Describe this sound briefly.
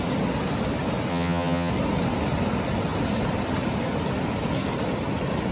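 Ocean surf breaking offshore and shallow seawater washing around rocks: a steady, unbroken wash of noise with no separate crashes.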